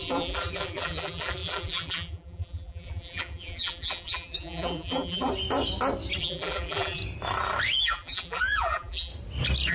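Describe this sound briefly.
Javan myna (jalak kebo) singing in full voice.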